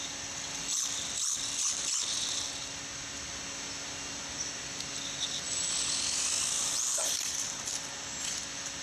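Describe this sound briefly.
Brushless electric motor of a Losi Micro Desert Truck whining as the little RC truck speeds past and over the jump ramp, the whine swelling and fading several times. A few sharp clacks and knocks come from the truck meeting the pavement.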